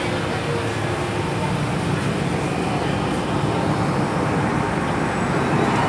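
Steady low rumble and hiss inside the carriage of an MTR M-train, a Metro-Cammell electric multiple unit.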